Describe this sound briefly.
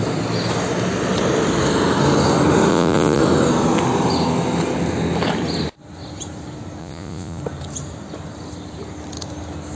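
A motor vehicle passes on the street.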